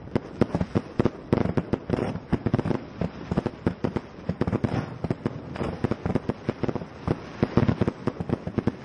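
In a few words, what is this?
fireworks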